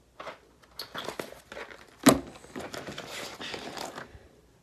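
Paper pages of a lined notebook being flipped and rustled in short bursts, with one sharp knock a little over two seconds in that is louder than the rest. The rustling stops shortly before the end.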